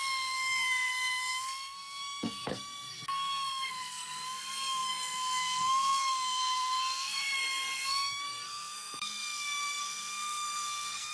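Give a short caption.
Compact trim router running at full speed, its bit cutting along the edge of a curved pine workpiece.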